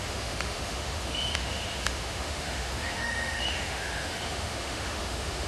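Steady outdoor background noise with a low rumble, crossed by a few short bird chirps in the first half and a few faint sharp clicks.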